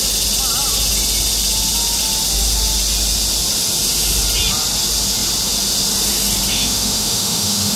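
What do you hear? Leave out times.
Steady high-pitched chorus of insects in summer greenery, a constant hiss, with a few faint short chirps now and then.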